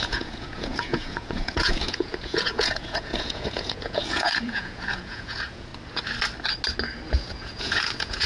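A metal Luxury Ball collector's tin being handled and opened: scraping and rustling with several sharp clicks and knocks as its metal halves are worked apart and set down.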